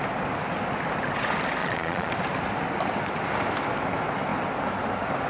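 City street ambience: a steady wash of traffic and street noise with no single vehicle standing out, and one sharp click about three seconds in.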